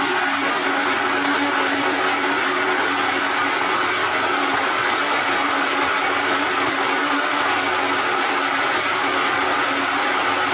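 Small electric blender running steadily, its motor humming at one even pitch as it blends peri peri sauce ingredients into a fine paste.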